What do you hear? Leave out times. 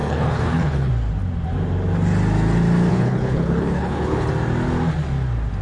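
A 1956 Porsche 356A's air-cooled flat-four engine, heard from inside the cabin, accelerating through the gears.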